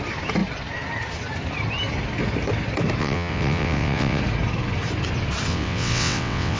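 Empty plastic bottles being moved on dry ground: a few light knocks and clicks, most of them between about two and a half and three and a half seconds in. A low steady hum comes in about halfway through.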